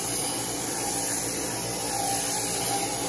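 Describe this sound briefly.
Sheep-shearing handpiece running steadily as it clips through a ram's fleece: a continuous mechanical buzz with a hum that wavers slightly in pitch.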